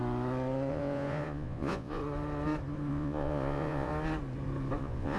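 Yamaha XJ6 600 cc inline-four engine running under way at steady revs, heard from the rider's seat. Its note briefly drops and sweeps back up about one and a half seconds in and again near the end.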